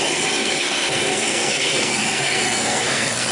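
Electric hand mixer running steadily, its twin beaters whirring through thin royal icing in a bowl.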